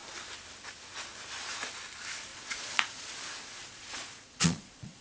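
Crinkling of a paper towel being crumpled and handled, followed near the end by a louder dull thump and a second smaller one as it is thrown.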